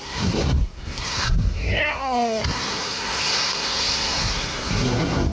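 Wind rushing and buffeting over a phone microphone on a Slingshot catapult ride, with gusts of low rumble. About one and a half seconds in, a voice gives one drawn-out falling cry.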